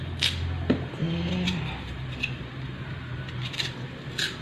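A knife peeling a raw potato by hand: a handful of short, sharp scraping cuts as the blade takes off the skin, over a low steady hum.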